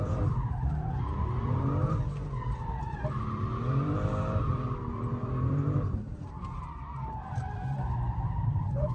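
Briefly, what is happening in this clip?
A roughly 500-horsepower drift car's engine revving up and falling back over and over, with tyres squealing as the car slides, heard from inside the cabin.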